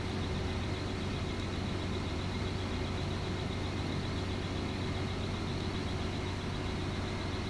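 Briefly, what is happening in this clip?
Steady low machine hum with a few faint steady higher tones over it, unchanging throughout.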